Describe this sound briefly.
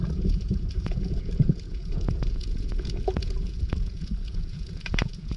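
Muffled underwater noise as picked up by a submerged camera: a steady low rumble with scattered sharp clicks and snaps.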